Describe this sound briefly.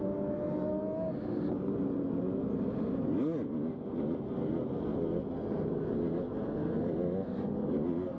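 Motorcycle engine running at road speed.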